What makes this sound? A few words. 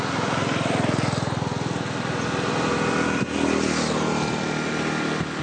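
vehicle engine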